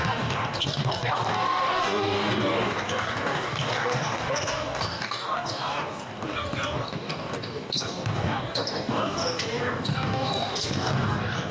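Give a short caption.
Live game sound of basketball in a gym: the ball bouncing on the hardwood court in repeated sharp knocks, with players' and spectators' voices calling out and echoing in the hall.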